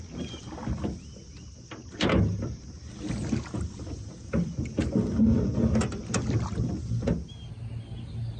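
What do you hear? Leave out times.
Oars rowing a small boat: several sharp clunks from the oars in their oarlocks and the blades splashing through the water, with faint bird chirps and a steady insect trill.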